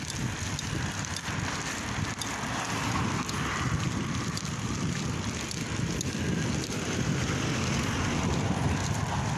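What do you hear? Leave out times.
Road traffic passing a moving bicycle, with wind noise on the microphone throughout.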